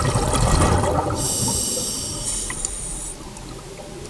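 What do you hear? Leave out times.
A scuba diver breathing through a regulator, heard underwater.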